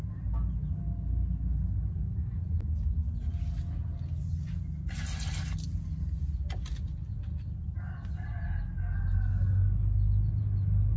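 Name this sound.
rooster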